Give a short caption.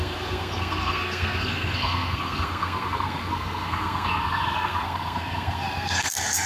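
Stone freight train rolling out: a steady low rumble with rattling and clatter from the wagons.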